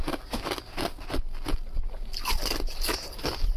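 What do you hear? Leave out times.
Thin clear ice being chewed and crunched between the teeth close to the microphone.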